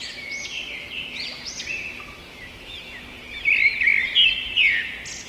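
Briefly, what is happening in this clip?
Small birds chirping and twittering, quick high notes repeating and overlapping.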